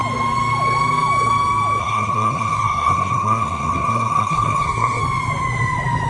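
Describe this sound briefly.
Fire truck siren running while under way.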